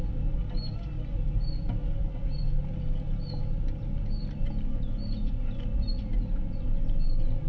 contact microphones on metallic elements of abandoned electricity pole
Utenos rajono savivaldybė, Utenos apskritis, Lietuva